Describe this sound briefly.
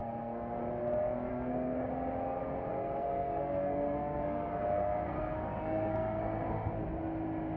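BMW E46 M3's S54 straight-six heard from inside the cabin.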